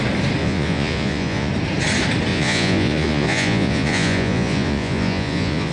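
Covered freight wagons of a goods train rolling steadily past, their wheels clacking over a rail joint in pairs: two sets of double clacks about a second and a half apart, near the middle.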